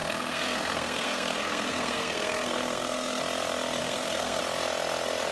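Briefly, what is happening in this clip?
Hydraulic rock drilling rig's boom-mounted rock drill hammering into a rock face: a loud, dense, steady mechanical clatter.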